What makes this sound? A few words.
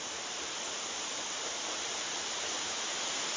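steam locomotive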